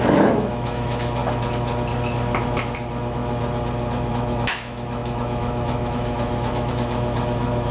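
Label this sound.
motor hum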